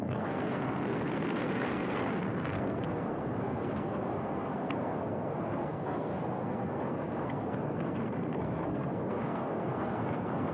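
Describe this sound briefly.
Loud, steady wind rushing over the microphone of a moving motorbike, mixed with the ride's road and engine noise.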